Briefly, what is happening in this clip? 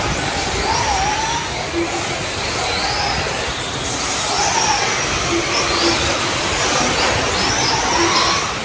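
Electric 1/8-scale RC truggies racing on a dirt track: the motors whine briefly up and down in pitch as they accelerate and brake, over a steady background of tyre and track noise.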